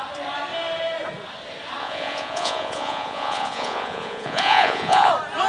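A crowd of protesters shouting and chanting, with a few loud rising-and-falling shouts near the end.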